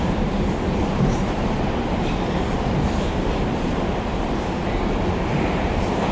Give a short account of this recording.
NYC, metro train trip from grand central station to wall street; passengers, announcements, doors;